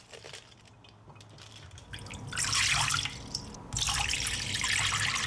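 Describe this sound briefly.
Kitchen tap running into a stainless-steel sink as bok choy is rinsed in a plastic colander.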